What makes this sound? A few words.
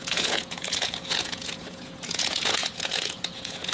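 card pack wrapper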